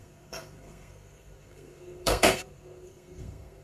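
Small plastic parts of an electric scooter's thumb throttle being handled and taken apart. There is a faint click about half a second in, then two sharp clicks in quick succession a little after two seconds in, with near silence otherwise.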